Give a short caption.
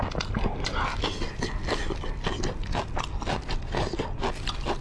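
Close-up eating sounds: a steady run of wet chewing, biting and lip smacking, mixed with the tearing apart of glazed, sesame-coated pieces of food by gloved hands.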